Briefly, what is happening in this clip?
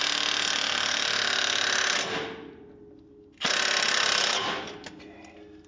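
Cordless impact wrench hammering on the forcing screw of a ball joint press, pressing a new upper ball joint into the steering knuckle.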